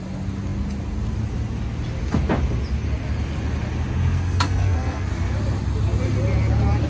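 Steady low rumble of road traffic, with faint voices in the background and a few short clicks.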